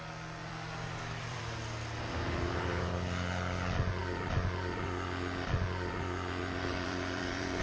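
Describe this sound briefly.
Paramotor engine and propeller running steadily.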